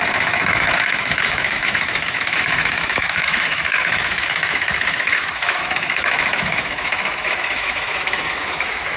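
A chain of standing playing cards toppling one after another, a rapid, dense clatter of light clicks that thins out and fades over the last few seconds.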